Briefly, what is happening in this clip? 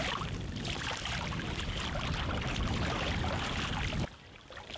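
Wind rumbling on the microphone over waves splashing and lapping against a folding canoe's hull as it is paddled into a headwind.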